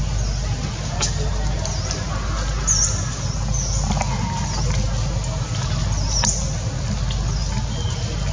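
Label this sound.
bird call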